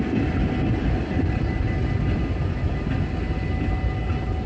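Steam train rumbling along the rails as it moves away, the sound gradually fading.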